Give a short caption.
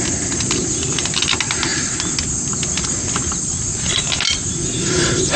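Scattered metallic clicks, taps and clinks of hand tools and parts on a tractor's brake linkage, irregular and spread through the stretch. A steady high insect drone runs underneath.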